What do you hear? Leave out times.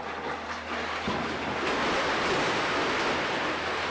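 Concrete and steel debris crashing down from a high-rise under demolition.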